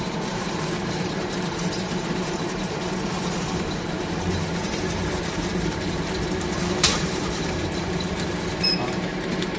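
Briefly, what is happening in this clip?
Wave soldering machine running: a steady mechanical hum from its conveyor and drives, with a few short clicks and knocks.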